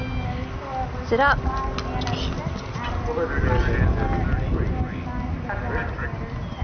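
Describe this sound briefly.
A show-jumping horse cantering on grass, its hoofbeats under steady wind noise on the microphone.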